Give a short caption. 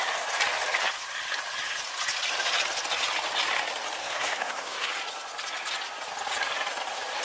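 Freight cars rolling past with wheel clatter and rattling, heard sped up, so it sounds thin and high with no deep rumble.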